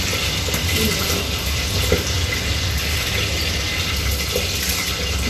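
Water at a rolling boil in a large pot, a steady bubbling hiss, as soaked basmati rice goes in by the handful.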